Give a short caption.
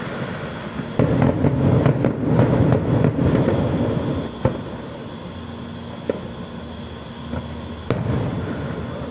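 Consumer aerial fireworks going off: single sharp bangs of shells bursting.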